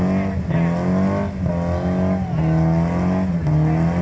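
Nissan car engine revving hard in a burnout, its pitch climbing and then dropping sharply about once a second as the tires spin in a cloud of smoke.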